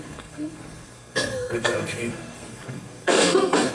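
A person coughing: a quick run of about three loud coughs near the end, after a brief stretch of indistinct talk.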